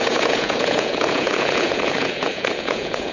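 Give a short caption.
Loud automatic gunfire in a firefight.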